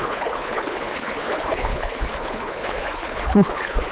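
Shallow river current rippling and gurgling past a canoe's hull, a steady hiss of moving water. A couple of low thumps come through, and about three and a half seconds in there is one short, loud pitched sound.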